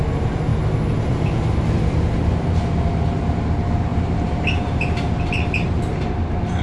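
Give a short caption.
Inside a Scania L94UA city bus under way: the diesel engine's steady low drone.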